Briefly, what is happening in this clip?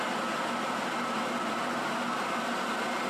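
Electric hand dryer running continuously: a steady rush of blown air with a constant motor whine.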